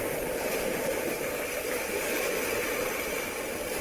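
Sea surf washing against shoreline rocks: a steady rushing noise.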